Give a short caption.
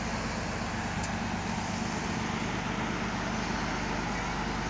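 Large Color Line cruise ferry passing close by: a steady low drone of its engines and machinery, several low hum tones held level over a broad wash of noise.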